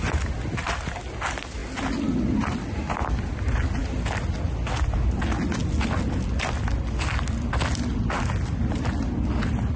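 Footsteps through forest undergrowth, with irregular crackles underfoot over a low rumble.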